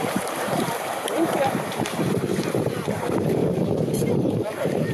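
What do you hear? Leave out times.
Indistinct voices of people talking nearby, with wind rumbling on the microphone.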